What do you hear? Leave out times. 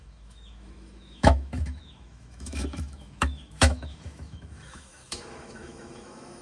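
Farmyard fowl and a wood fire: a few sharp knocks and a goose honking early on.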